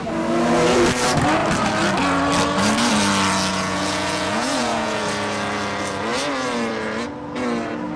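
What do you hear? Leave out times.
Two drift cars running in tandem, their engines revving up and down again and again as the drivers work the throttle, with tyres squealing under the slide.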